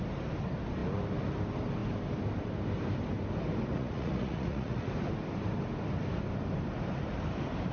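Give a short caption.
Sea waves breaking on a rocky shore: a steady, loud wash of surf and churning foam.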